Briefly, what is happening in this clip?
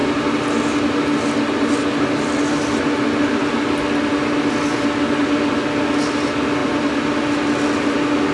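Gold Dollar 66 straight razor scraping through lathered stubble in short strokes.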